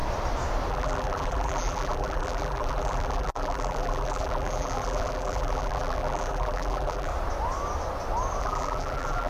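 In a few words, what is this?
siren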